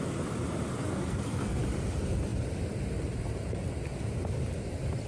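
Wind buffeting the microphone, giving a steady rushing noise with an uneven low rumble, and a couple of light clicks a little past halfway.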